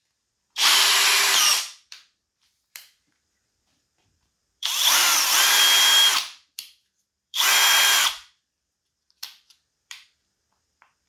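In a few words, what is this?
cordless drill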